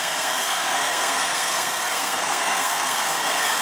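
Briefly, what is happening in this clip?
Steady hiss from a small Corpet-Louvet 0-4-0 steam tank locomotive running along the track, heard right beside the engine. It is an even rushing noise with no distinct exhaust beats.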